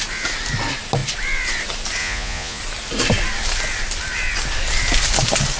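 Birds calling over and over in short, arching calls, with a few sharp knocks among them, the loudest about a second in.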